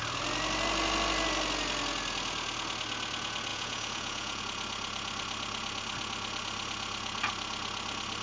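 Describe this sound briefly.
Classic Rover Mini's A-series four-cylinder engine running as the car drives, its note rising and falling several times as it is revved and eased off.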